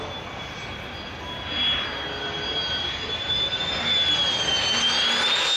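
Fighter jet engine on a low approach: a high whine over a rushing roar, growing louder about two seconds in and again from about four seconds in.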